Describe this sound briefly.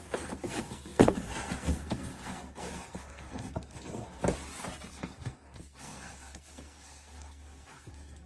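Cardboard box and its packaging being handled and opened: scattered rustles and knocks.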